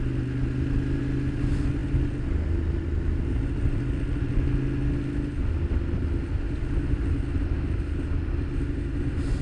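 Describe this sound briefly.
Motorcycle engine running at a steady cruise, heard from the rider's seat with road and wind noise. Its pitch holds nearly level, with small rises and dips.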